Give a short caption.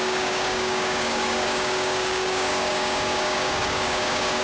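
Stock car's V8 engine running at speed on an oval track, loud and steady, its pitch wavering up and down a little as it laps.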